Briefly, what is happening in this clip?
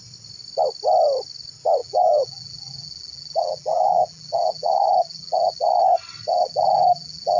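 Spotted doves cooing.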